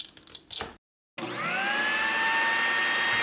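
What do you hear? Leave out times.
A plastic toy knife cutting cuttable toy fruit on a plastic cutting board makes a series of irregular clicks and rasps. After a brief break, a battery toy blender's small motor whirs.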